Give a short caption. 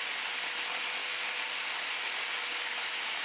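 Electric angle grinder with a cutting disc running continuously as it grinds a slot lengthwise through a wooden board, a steady motor whine under the rasp of the disc in the wood.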